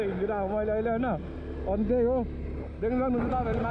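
A voice singing in drawn-out, wavering phrases over the steady low hum of a motorcycle underway.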